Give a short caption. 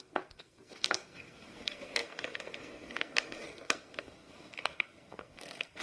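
Protective adhesive film being peeled off an orange acrylic laser-shield panel. The plastic film crinkles and rustles in stretches, with scattered sharp clicks and taps as the sheet is handled.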